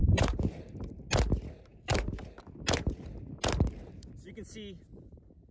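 Five single semi-automatic shots from a Grand Power Stribog SP9A3S 9mm carbine, fired at a slow, even pace a little under a second apart, each with a short ring-out. The gun is fed from a Gen 1 straight magazine, which is being tested for weak case ejection.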